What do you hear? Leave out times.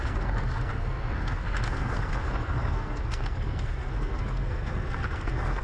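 Wind buffeting the microphone of a moving bike, heavy and steady, over knobby bicycle tyres rolling on a gravel track, with many small sharp ticks of stones under the wheels.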